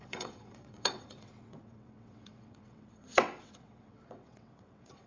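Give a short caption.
Kitchen knife chopping vegetables on a wooden cutting board.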